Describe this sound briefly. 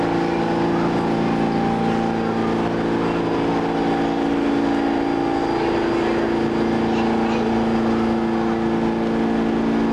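Pullman-Standard R46 subway train standing in a station with its doors open, its onboard equipment giving a steady hum with several held tones.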